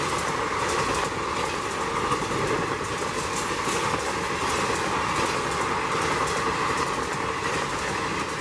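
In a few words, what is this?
passenger train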